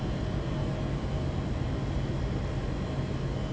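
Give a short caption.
Steady low hum of a commercial kitchen's ventilation running, even and unchanging.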